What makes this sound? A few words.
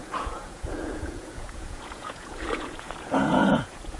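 animal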